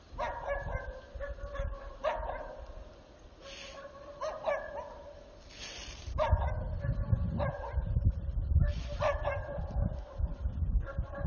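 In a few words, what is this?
dog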